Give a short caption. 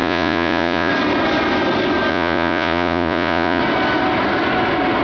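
Boeing 777-200ER's twin turbofan engines at climb-out thrust as the airliner passes overhead. A loud, steady jet sound builds up.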